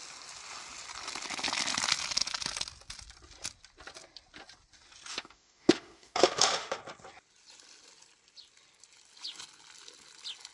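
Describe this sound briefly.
Outdoor cooking sounds.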